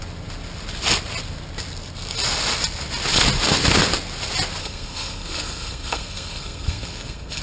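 Plastic trash bag rustling and crinkling as it is shaken open and spread out by hand, with two loud swishes about three and a half seconds in.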